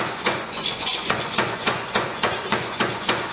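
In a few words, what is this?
power hammer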